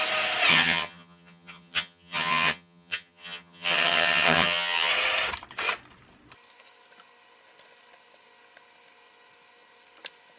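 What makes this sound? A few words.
power drill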